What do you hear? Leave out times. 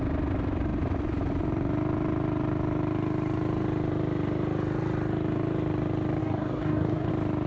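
Mini bike's small engine running while being ridden, its pitch rising and falling with the throttle.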